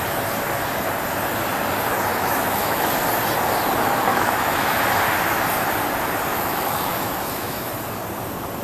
MSP Airport Terminal 1 Ramp - Minneapolis/St Paul International Airport Runway 30L Operations
Landings and takeoffs from Runway 30L at Minneapolis/St Paul International Airport recorded from the top of Terminal 1 Parking ramp. The sounds of the airport ramp and the passenger vehicle traffic exiting the terminal can also be heard.
2 February 2022, 15:30